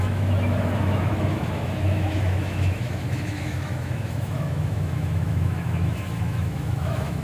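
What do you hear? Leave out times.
A motor running with a steady low drone under some background noise.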